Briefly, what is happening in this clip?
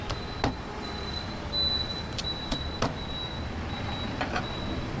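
A large knife slicing fried chicken rolls on a plastic cutting board, about ten sharp knocks of the blade striking the board at uneven intervals, over steady street traffic noise.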